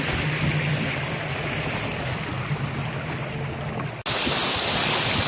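A river longboat's outboard motor running steadily, with water rushing along the hull. About four seconds in, the sound cuts abruptly to a louder, brighter rush of fast shallow water, with the motor still running under it.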